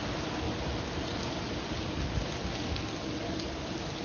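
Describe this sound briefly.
Steady rain falling on a wet city street, an even hiss of drops on pavement.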